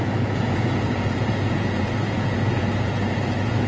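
Steady fan hum with an even hiss, unchanging and with no separate knocks or clinks.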